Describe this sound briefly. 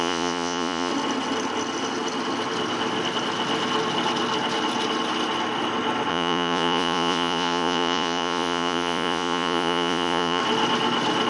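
Metal lathe running steadily while a tool cuts V-belt grooves into a stepped metal pulley: a continuous machine hum with a thin steady high whine over it.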